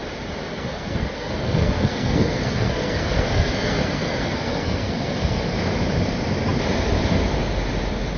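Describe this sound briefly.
Ocean surf breaking and washing over rocks, swelling and ebbing, with wind rumble on the microphone.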